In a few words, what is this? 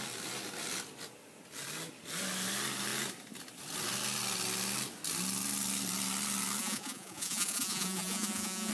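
vehicle engine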